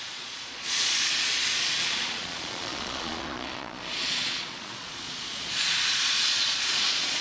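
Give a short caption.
Steam locomotive's cylinder drain cocks hissing loudly in long blasts as the engine moves slowly in.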